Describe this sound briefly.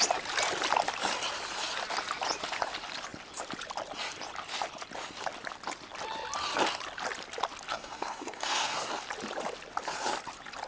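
Water splashing and trickling around a wading moose as it moves in a bog pool and pulls up water plants to eat: irregular small splashes and drips.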